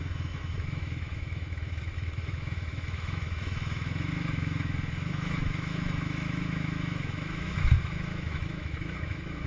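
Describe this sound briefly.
All-terrain vehicle's single-cylinder engine running steadily while riding over loose creek-bed rocks.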